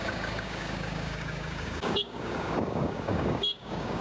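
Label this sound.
car engine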